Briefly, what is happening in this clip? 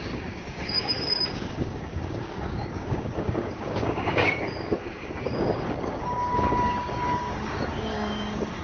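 A freight train of coal cars rolling past close by: a steady rumble of steel wheels on rail, with sharp clacks as wheels cross joints and brief thin squeals from the wheels.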